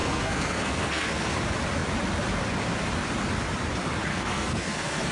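Tornado wind and heavy rain in one loud, steady rush of noise, with the wind buffeting the microphone. A short sharp clatter sounds about a second in.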